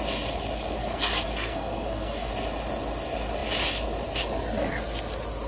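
Butane micro torch flame hissing steadily as it heats a fine silver wire ring to its fusing point, where the metal starts to liquefy. The hiss cuts off at the very end as the torch is taken away.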